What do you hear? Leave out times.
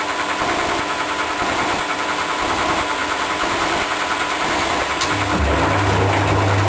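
Westa-85 front-loading washing machine in its BIO wash.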